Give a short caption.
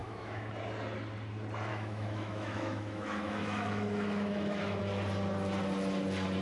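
Twin-engine propeller plane flying low overhead, its engine drone growing steadily louder.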